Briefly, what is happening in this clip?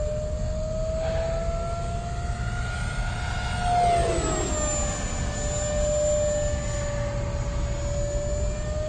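Electric ducted-fan whine of an FMS 80 mm BAE Hawk RC jet.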